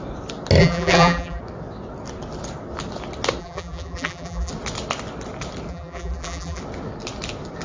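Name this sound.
plastic packet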